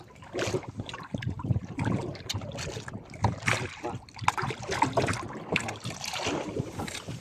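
Water splashing and slapping against the side of a small boat while a fishing handline is hauled in by hand, with irregular knocks and wind on the microphone.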